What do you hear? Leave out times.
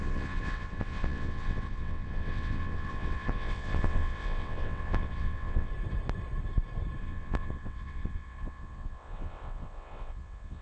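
Falcon 9 first-stage Merlin 1D engines in flight during ascent.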